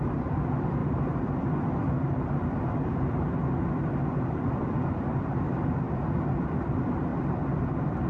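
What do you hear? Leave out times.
Steady low drone of airliner cabin noise in flight aboard a Boeing 737 MAX 8: its CFM LEAP-1B turbofan engines and the airflow over the fuselage, heard from a window seat.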